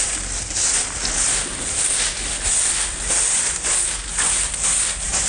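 Long straw broom sweeping a smooth concrete floor in brisk, regular strokes, a swish roughly every half to two-thirds of a second.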